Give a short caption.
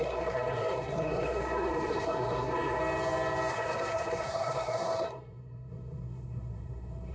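Locomotive air horn blowing over the rumble of a passing freight train: two short blasts.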